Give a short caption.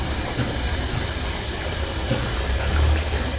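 Pneumatic piston liquid filler running through a dispensing shot, a steady low hum and hiss.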